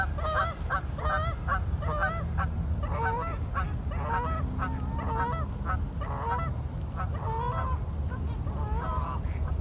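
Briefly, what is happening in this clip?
A flock of large birds calling, many short calls overlapping.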